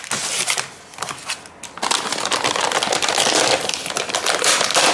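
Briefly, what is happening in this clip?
Shiny plastic anti-static bag crinkling as it is handled and pulled off a graphics card.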